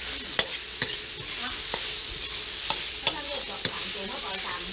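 Apple snail meat and chili paste sizzling in a metal wok as a metal spoon stirs them, scraping along the pan with several sharp clinks against the metal.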